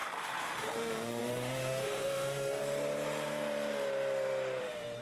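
Mk1 Volkswagen Golf rally car's engine pulling hard out of a loose-gravel hairpin, its note climbing steadily as it accelerates away, then fading near the end.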